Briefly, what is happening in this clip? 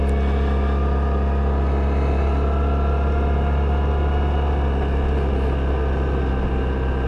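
Touring motorcycle accelerating up an on-ramp onto the interstate.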